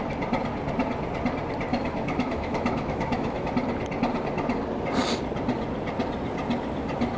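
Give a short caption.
Atlas-Imperial four-cylinder slow-speed diesel of a steam-era tug running at a steady, even rhythmic beat as the boat moves slowly under way.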